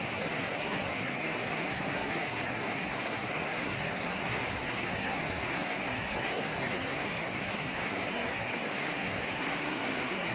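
Dhuandhar waterfall on the Narmada river, its muddy water in high flow pouring over and between rocks: a steady, even rush of falling and churning water.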